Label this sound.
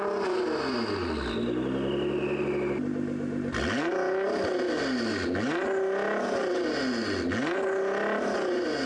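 car exhaust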